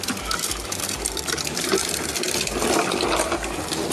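Small electric mini dirt bike whirring as a child rides it slowly along the pavement, its motor and chain drive giving a steady mechanical whir, with scattered light clicks.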